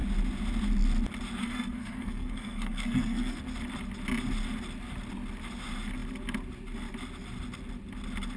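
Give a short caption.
Water rushing and splashing along the hull of a sailing yacht heeled in a stiff breeze, with wind buffeting the microphone and occasional knocks.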